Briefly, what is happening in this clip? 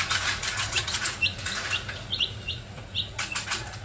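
Grey junglefowl chicks peeping.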